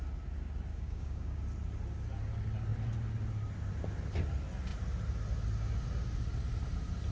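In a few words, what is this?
car engine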